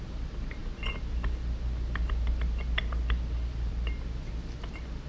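Light metallic clicks and clinks of ring gear bolts and a steel differential carrier being handled while the bolts are fitted, with a quick run of clicks around the middle. A steady low hum runs underneath.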